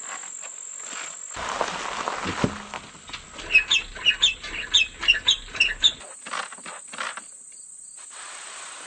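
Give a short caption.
Gas chainsaw running at high revs, its pitch changing in steps.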